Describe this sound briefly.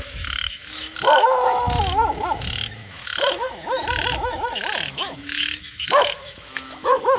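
A chorus of frogs calling after rain, many short croaking calls repeated in clusters, over a steady high trilling of insects.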